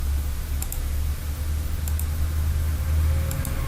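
Computer mouse clicking three times, each click a quick double tick, about a second apart, as the on-screen view button is toggled. A low steady hum runs underneath.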